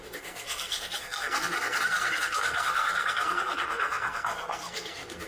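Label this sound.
toothbrush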